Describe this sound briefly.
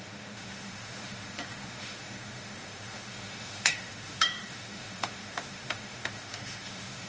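Chicken pieces sizzling in a pot as they are stirred and turned with a plastic spoon, with scattered sharp clicks of the spoon against the pot.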